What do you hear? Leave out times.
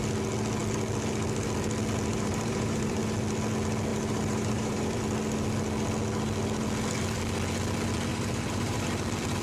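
Propeller-driven P-51D Mustang's V-12 engine running steadily near idle.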